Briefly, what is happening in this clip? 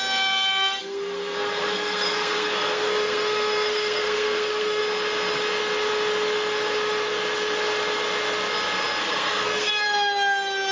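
Table saw running with a steady whine while ripping a maple board along the fence.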